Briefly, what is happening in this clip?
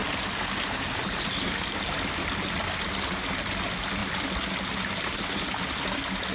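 Water pouring over the low steps of a concrete cascade channel, a steady even rush of splashing water.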